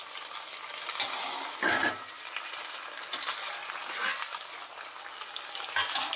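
Aloo bread roll deep-frying in hot oil in an iron kadhai: a steady sizzling hiss while a slotted spoon stirs and turns the roll. The spoon knocks against the pan about one and a half seconds in and again near the end.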